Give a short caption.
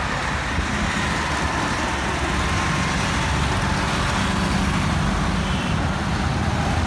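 Road traffic on a wide multi-lane road: cars, motorcycles and auto-rickshaws driving past.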